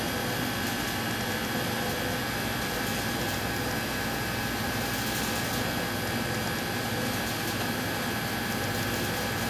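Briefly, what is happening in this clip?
Steady hum and hiss of running machinery, with several steady tones in it and a couple of faint clicks.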